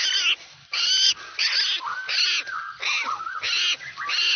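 Asian koel calls repeated in short pitched notes, about one and a half a second, with a second, lower wavering call between some of them.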